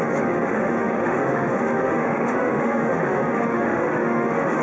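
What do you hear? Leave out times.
Cabin noise of an Airbus A319 in the climb after takeoff: its jet engines and the airflow make a steady rushing sound with a steady drone underneath.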